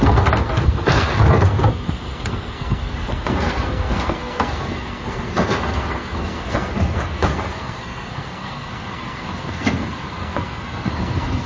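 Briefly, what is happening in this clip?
Garbage truck running.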